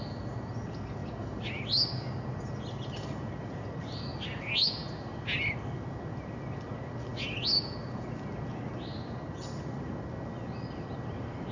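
Songbirds chirping: loud, short rising chirps about 1.5, 4.5 and 7.5 seconds in, with fainter chirps between, over steady low background noise.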